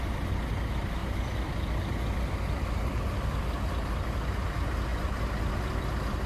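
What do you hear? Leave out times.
Steady low rumble of large diesel buses idling and moving slowly, with no single sound standing out.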